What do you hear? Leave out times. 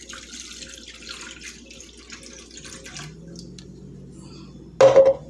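Milk poured from a jug into a saucepan.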